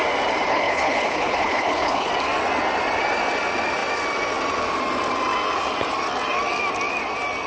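A 1/10-scale RC crawler's 550-size electric motor and geartrain whine as it churns through thick mud, wavering in pitch with the throttle. The whine fades a little near the end as the crawler pulls away.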